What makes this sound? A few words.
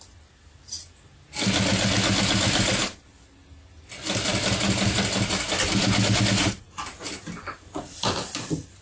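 sewing machine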